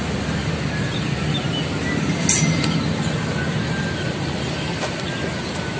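Outdoor street ambience: a steady low rumble of distant road traffic, with a few faint bird chirps and a single sharp click about two seconds in.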